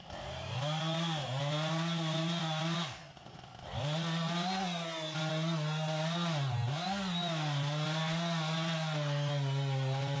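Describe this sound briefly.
Chainsaw cutting into a hemlock trunk, held at high revs with its pitch dipping and wavering as the chain loads up in the wood.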